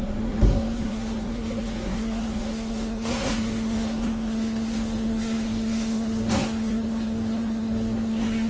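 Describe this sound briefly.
Hydraulic press working at 190 bar.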